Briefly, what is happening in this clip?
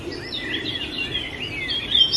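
Songbirds singing in a woodland dawn-chorus manner.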